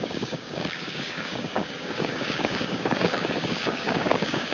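Helicopter flying in close, its rotor and engine noise growing gradually louder as it approaches.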